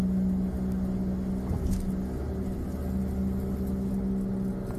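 Car driving at steady speed, heard from inside the cabin: a steady low rumble of engine and tyres on the road, with a constant hum.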